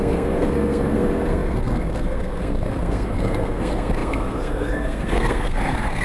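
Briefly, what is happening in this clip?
Steady road and engine noise heard from inside a moving car.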